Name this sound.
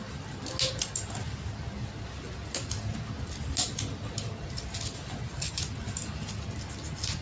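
knife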